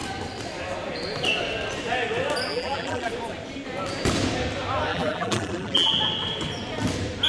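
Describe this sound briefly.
Dodgeball play in an echoing gym: balls thud and bounce on the hardwood court and off players, with players shouting throughout. Several short, high squeals cut through.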